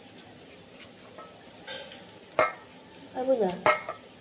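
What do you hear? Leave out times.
Hand mixing and squashing mashed green banana with gram flour and spices in a steel bowl, with several sharp clinks against the bowl. Two short voice sounds.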